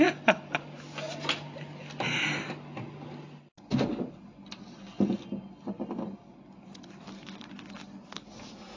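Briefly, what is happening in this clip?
Scattered clicks and knocks of hands working at the back panel of a washing machine: shipping bolts being handled and plastic caps being fitted into the bolt holes.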